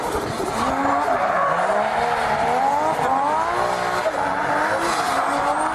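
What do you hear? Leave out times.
BMW E30 drift car's engine revving up and down over and over as the throttle is worked through a drift, with the rear tyres screeching and spinning on the tarmac.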